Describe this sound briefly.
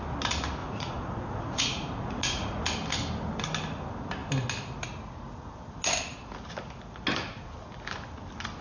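Irregular sharp metallic clicks and clinks as steel coilover sleeve parts and a strut are handled and fitted together by hand.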